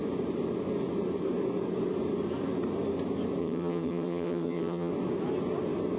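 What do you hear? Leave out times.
Skydiving jump plane's engine running steadily, a loud, even drone heard from inside the crowded cabin.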